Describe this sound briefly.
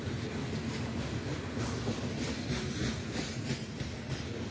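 Freight train's hopper cars rolling past at close range: a steady rumble of steel wheels on rail.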